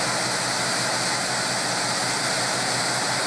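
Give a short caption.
Engine-driven fire pump of a water-transport container, with an FPT engine, running steadily under the loud hiss of water jetting from a hand-held hose nozzle and a monitor nozzle.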